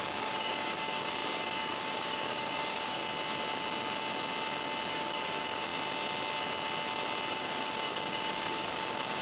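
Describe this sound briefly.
Weedhopper ultralight's two-stroke engine and propeller running at a steady cruise setting in flight, a constant drone heard from the open pilot's seat.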